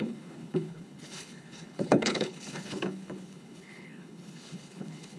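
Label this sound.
fishing gear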